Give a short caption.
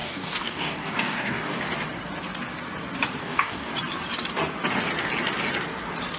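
CNC galvanized wire hanger making machine running: a steady mechanical clatter with frequent sharp, irregular clicks and clinks.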